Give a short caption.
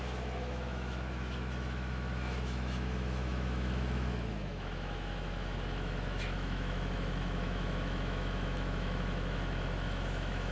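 Kubota tractor's diesel engine running steadily under load, driving a J Bar rotary mower.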